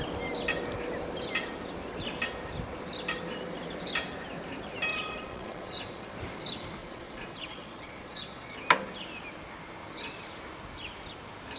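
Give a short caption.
An ÖBB electric-locomotive-hauled regional express train moving away.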